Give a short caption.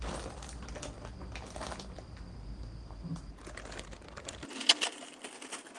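Cardboard box flaps being opened and clothes in clear plastic bags pulled out and handled, the plastic crinkling in irregular rustles.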